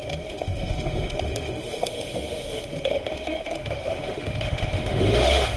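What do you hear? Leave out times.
Underwater sound picked up by an action camera in its waterproof housing: a steady low churning of water moving past the housing.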